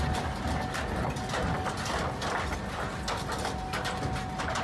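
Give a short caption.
Doppstadt Inventhor Type 9 shredder running under load, its engine rumbling steadily while the rotor tears through scrap with a continuous run of sharp cracks and snaps. A steady thin whine sits over it throughout.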